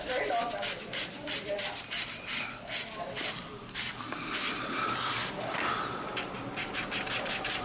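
A Sharpie marker scratching quick hatching strokes onto a brown paper bag, a rapid run of short strokes. A single sharper click comes a little after five and a half seconds in.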